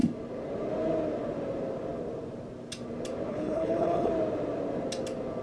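Stock cooling fan of an Icom IC-7300 transceiver running: a steady whir with a whine that drifts slowly up and down in pitch. Pairs of sharp clicks come every two to three seconds.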